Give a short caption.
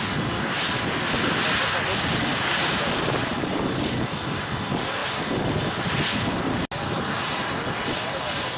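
Helicopter turbine engines running steadily with a thin high whine, under the voices of a crowd.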